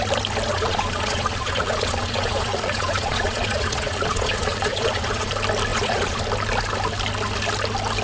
cologne, altstadt, an groß st. martin, brunnen
kleiner, alter brunnen im kirchhof, ruhiger moment im touristischen treiben derkölner altstadt
soundmap nrw: social ambiences, art places and topographic field recordings